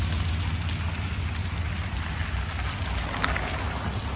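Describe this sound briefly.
A vehicle driving along: a steady low rumble with an even hiss over it.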